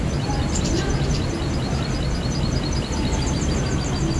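Caged mixto, a finch–canary hybrid, singing: quick high chirps and trills, then a fast run of evenly repeated notes near the end, over steady low background noise.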